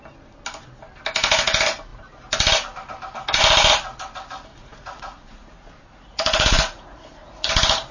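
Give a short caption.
Hand wood chisel paring and levering wood out of a mortise in a wooden door's edge: some twenty short, irregular scraping strokes, a few with a squeaky tone.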